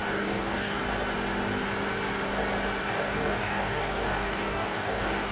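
Top-loading washing machine running on a cotton 60° wash: a steady hum over a rough churning noise.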